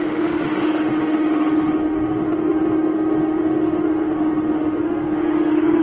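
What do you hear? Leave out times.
Motorcycle engine running at a steady speed while riding, one unchanging note under road and wind noise.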